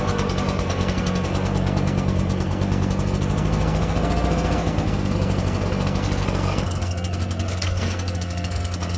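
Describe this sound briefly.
Gas backpack leaf blower engine sputtering in several short bursts.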